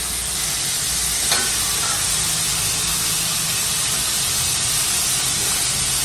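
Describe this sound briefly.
Sliced meat sizzling as it stir-fries in a metal wok.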